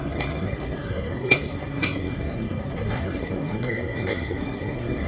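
A child's fork clinking against a bowl while eating noodles: two sharp clinks about half a second apart a little under one and a half seconds in, with a few fainter taps around them, over steady room noise.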